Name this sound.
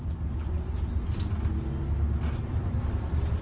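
bus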